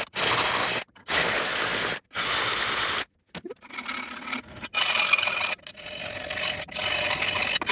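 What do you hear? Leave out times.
Hand file rasping back and forth in the bolt holes of a steel gearbox mount bracket, elongating the holes.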